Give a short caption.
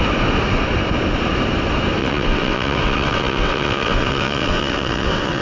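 Heavy surf breaking and washing over shoreline rocks, a steady rush of white water, with wind buffeting the microphone.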